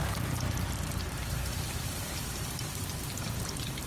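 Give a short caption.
Hot cooking oil sizzling and crackling in a wok as egg fries on bamboo skewers for telur gulung, over a low rumble.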